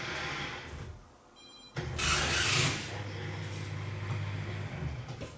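Electric drive motors of a small wheeled robot cart carrying a seated person, running with a low rough hum as it drives itself into a parking position. The hum drops away briefly about a second in, then returns with a short loud hissing rush before settling back to a steady hum.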